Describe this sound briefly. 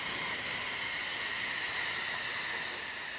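Steam locomotive No. 90 rolling slowly past on a curve, tender first, its wheels giving a high flange squeal over the rumble of the running gear.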